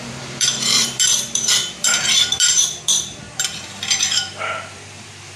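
A metal spoon scraping and clinking against a dish in several short bursts while spreading cream mixture over a graham tray.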